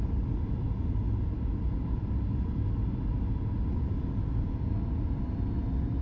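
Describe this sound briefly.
Cabin noise of a Boeing 737 MAX 8 landing: its CFM LEAP-1B engines and the airflow make a steady low rumble.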